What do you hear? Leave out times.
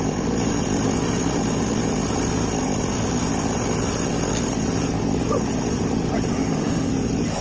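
Husqvarna 455 Rancher two-stroke chainsaw running at a steady idle.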